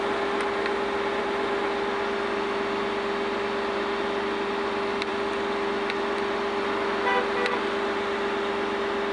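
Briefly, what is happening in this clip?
Wirtgen cold milling machine running at its operator's station: a loud, steady machine drone with a constant whine.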